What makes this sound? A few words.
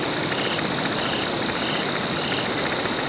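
crickets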